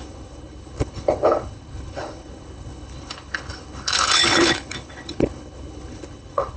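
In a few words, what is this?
baking paper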